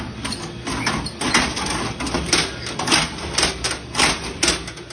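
Irregular clacks and knocks from a snack vending machine's hinged pickup flap and front panel as a hand reaches into the delivery bin, about ten sharp hits with no steady rhythm.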